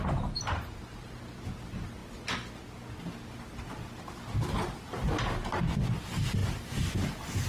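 A door opening with a sharp click and knock at the start, then quick footsteps coming down carpeted stairs from about halfway through, a run of low thumps several a second.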